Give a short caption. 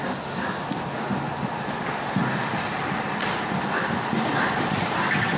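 Hoofbeats of a ridden horse moving over the soft dirt footing of an indoor arena: faint, irregular footfalls with a few sharper knocks.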